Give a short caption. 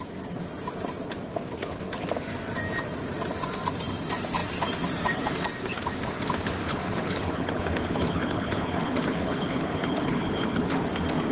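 Miniature steam locomotive and its train of passenger-carrying wagons passing close by, the wheels rumbling and clicking on the track.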